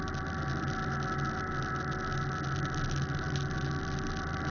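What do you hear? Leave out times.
Motorcycle engine running steadily while riding through bends, heard from a camera on the bike.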